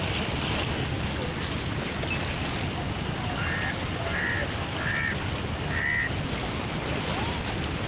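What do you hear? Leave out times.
Steady outdoor noise of wind and sea water.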